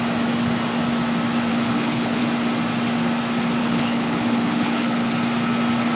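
Outdoor air-conditioning condenser unit running: a steady low hum over an even fan hiss.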